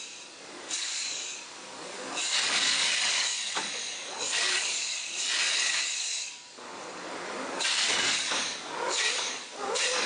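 Compressed air at 100 psi hissing out of an open-center steering control valve that is driving a homemade articulated tractor's steering cylinder in place of hydraulic oil. The air hissing rises and falls in a string of uneven surges as the valve is worked; in neutral the open-center valve vents the air straight to the open air.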